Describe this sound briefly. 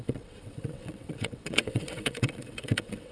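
Handling noise from an RC boat's hull and hatch cover being moved about: irregular clicks and knocks throughout.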